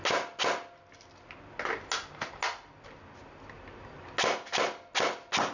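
Airsoft M4 rifle firing single semi-automatic shots, about ten sharp cracks in three irregular groups, some weaker than others. The magazine of unwashed BBs is not feeding every shot.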